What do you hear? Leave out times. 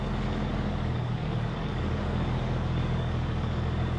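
Tractor diesel engine running steadily, heard from inside the cab.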